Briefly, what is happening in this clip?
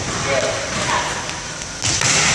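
Volleyball being struck in a gymnasium: sharp hand slaps and forearm-pass thumps on the ball, each ringing off the hall walls.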